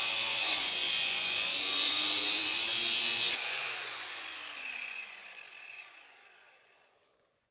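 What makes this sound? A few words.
angle grinder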